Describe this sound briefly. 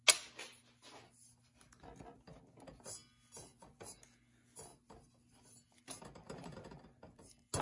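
Metal rubbing and light clicking as the arbor nut of a Ryobi table saw is spun off the threaded arbor by hand, with the stopped blade and washer rattling slightly.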